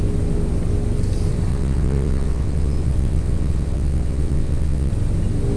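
Boat's outboard motor running steadily under way, a low droning hum with rumble.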